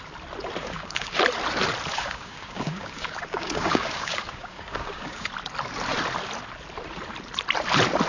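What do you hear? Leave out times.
Kayak paddle strokes.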